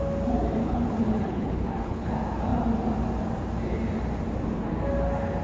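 Inside a Kintetsu electric express train carriage while it runs: a steady rumble of wheels and running gear. A thin higher tone sounds briefly just after the start and again near the end.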